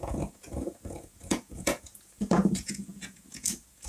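Irregular small clicks and knocks of plastic parts and a screwdriver as a Torx screw is worked out of a Dyson Fluffy cleaner head, with a few sharper knocks among them.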